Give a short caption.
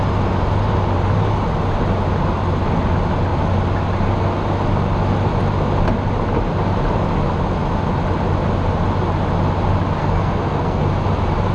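Jeep engine running steadily with tyre and wind noise, heard from the hood as the vehicle drives up a mountain road.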